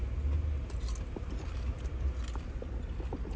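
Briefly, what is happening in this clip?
Inside a moving car's cabin.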